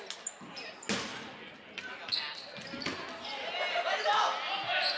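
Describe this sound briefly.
Dodgeball game in a gymnasium: players shouting and calling out to each other in overlapping voices, with balls thrown and smacking onto players and the hardwood floor.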